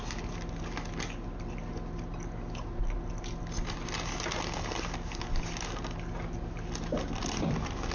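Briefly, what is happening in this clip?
Close-miked eating sounds: scattered clicks of chopsticks against plates, the paper wrapper of a burger rustling, and chewing, over a steady low hum.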